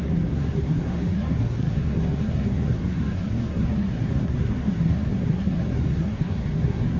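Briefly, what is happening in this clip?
A steady, low rumbling noise that does not change.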